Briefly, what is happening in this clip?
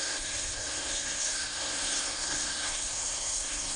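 Short, choppy bursts of knocking and hammering on wood as an old wooden bed slat frame is taken apart with a hammer.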